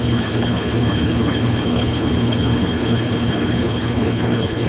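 Steady hum of a running kitchen oven's fan, with a faint high whine over it.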